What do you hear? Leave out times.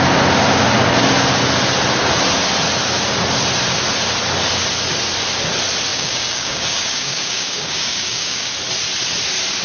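Steam locomotive C57 180 hissing loudly as it lets off steam while moving slowly past, with faint regular pulses in the hiss.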